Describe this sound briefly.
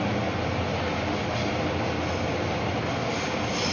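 MTR M-Train metro train running with a steady low rumble.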